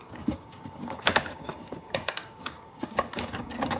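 Funko Pop packaging being handled: irregular clicks and taps of the plastic insert and cardboard box.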